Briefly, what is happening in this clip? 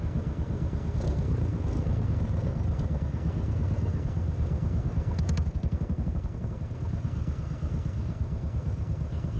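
Royal Enfield Classic 500's single-cylinder four-stroke engine with its steady, pulsing beat: it runs down to idle as the bike stops.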